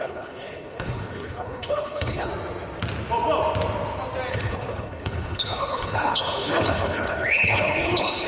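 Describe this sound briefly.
A basketball being dribbled on a hardwood court, bouncing repeatedly in a large, empty indoor arena.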